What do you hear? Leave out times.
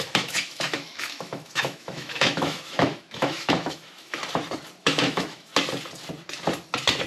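Metal filling knife stirring powdered filler and water in a plastic bucket, scraping and knocking against the bucket's sides and base in a steady run of irregular clicks and scrapes.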